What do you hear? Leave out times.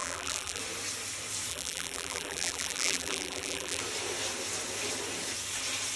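Handheld shower head spraying water onto plastic cyclone parts and rubber gaskets in a bathtub, a steady hiss and splash of running water, rinsing the bleach off.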